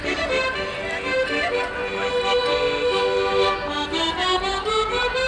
Altstadt, Bremen, Deutschland - bremen, in front of st.petri dom
At he square in front of the St. petri Dom. The sound of an accordeon player who sits in front of the cathedral stairways. In the distance the sound of metal pipes handled by construction workers on the market place.
soundmap d - social ambiences and topographic field recordings